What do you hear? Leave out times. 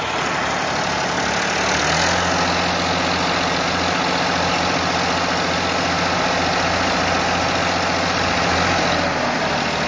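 Diesel engines of two Sonalika tractors running, one tractor straining on a tow rope to pull the other, stuck, tractor free.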